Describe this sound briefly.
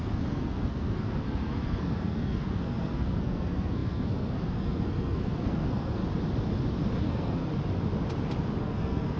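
Steady wind rushing over the microphone of a moving bike camera.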